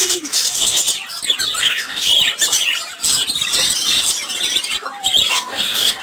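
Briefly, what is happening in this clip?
Budgerigars chattering and warbling, a near-continuous stream of high chirps and twitters.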